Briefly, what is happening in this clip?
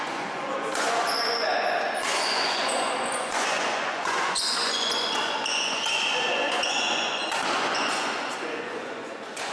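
Badminton play in a large, echoing sports hall: irregular sharp hits of rackets on shuttlecocks and short high squeaks of court shoes on the wooden floor, over background chatter of voices.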